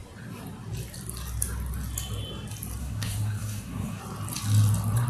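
Fingers mixing and squeezing curry-soaked rice on a plate: soft wet squishing and crackling of the grains, over a faint low hum.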